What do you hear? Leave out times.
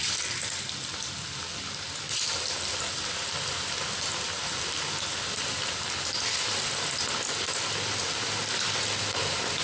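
Cabbage pakoras, gram-flour batter fritters, deep-frying in hot oil in a wok: a steady sizzle with frequent crackles and pops. It starts suddenly as the first fritters go into the oil.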